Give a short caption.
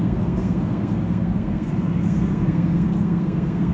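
Steady low drone of road and engine noise inside a moving car, an even hum with no breaks.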